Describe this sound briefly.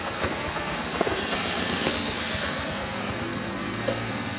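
A vehicle engine running steadily, with a broad rushing noise over it and a few faint clicks.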